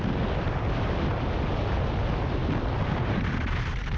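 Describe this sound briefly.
Heavy wind buffeting on a skier's action-camera microphone at race speed, over the hiss of Stöckli skis running on groomed snow.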